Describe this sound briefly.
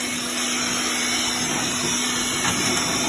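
Mastercraft 20V cordless air blower running flat out: a steady electric-motor whine over rushing air.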